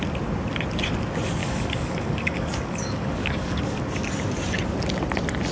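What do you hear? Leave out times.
Cats eating wet food from a plastic tub.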